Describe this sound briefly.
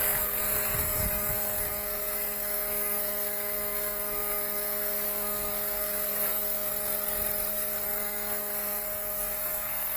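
Roban 800-size Airwolf electric scale RC helicopter running: a steady motor whine over rotor noise, made of several constant tones.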